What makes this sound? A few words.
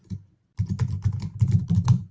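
computer keyboard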